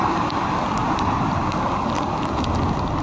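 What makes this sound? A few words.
surf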